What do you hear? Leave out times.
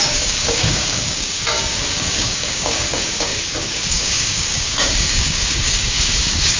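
Shrimp sizzling in hot oil in a stainless-steel wok while being stirred, with the utensil clicking and scraping against the pan.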